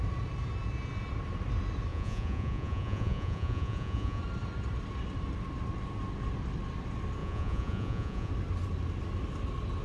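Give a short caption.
Diesel engine of a heavily laden cargo barge running as it passes close by.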